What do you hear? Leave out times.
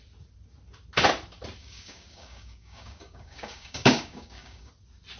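Cardboard shipping box being opened by hand: a couple of sharp knocks from the box and its flaps.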